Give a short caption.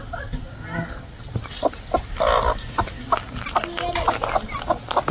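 Chickens clucking faintly, with short scattered calls.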